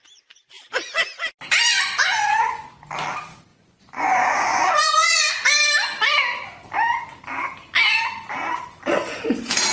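A dog barking and whining in a run of short high yaps, with a longer wavering whine about halfway through.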